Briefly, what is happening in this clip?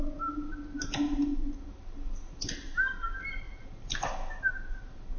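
Computer mouse clicks.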